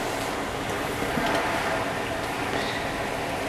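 Steam iron hissing steadily as it puts out steam.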